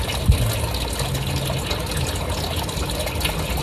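Steady rushing background noise, like running water, with one short low thump about half a second in.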